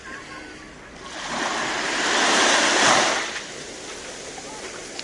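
A small wave washing up onto a sandy beach: the rush of foamy water swells about a second in, peaks, and dies away a second or so later.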